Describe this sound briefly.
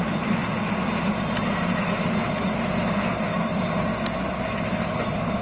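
Diesel locomotive hauling a Talgo passenger train, heard from afar: a steady low engine drone.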